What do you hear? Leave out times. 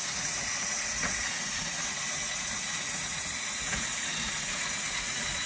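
Motor-driven LEGO Technic plastic gear trains and linkages running steadily, giving a continuous whir with a high-pitched whine.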